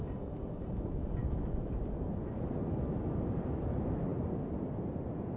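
Surf breaking and washing up a sandy beach close by: a steady low rush of waves that swells a little through the middle.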